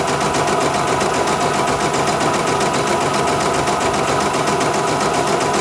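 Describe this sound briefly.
CNY E900 portable embroidery machine stitching a design from its hoop: a fast, even needle rhythm that runs steadily without a break.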